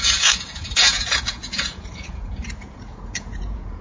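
Cut pieces of a thin steel spray-paint can being handled: the curved base and the cut-out metal disc scrape and clink against each other and the brick paving. A few scrapes come in the first two seconds, then only light ticks.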